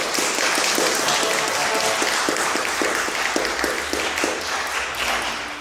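Audience applauding, dying away near the end.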